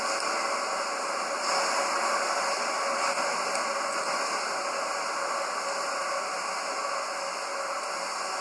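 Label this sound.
breathing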